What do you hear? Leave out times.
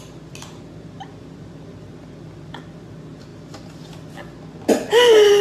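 A short loud breathy vocal burst.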